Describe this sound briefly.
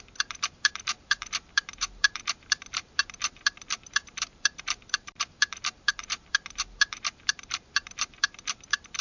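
Clock ticking: a fast, even stream of sharp ticks.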